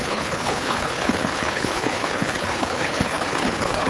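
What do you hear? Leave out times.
Heavy rain falling steadily on a pond's surface and drumming on the fabric umbrella overhead.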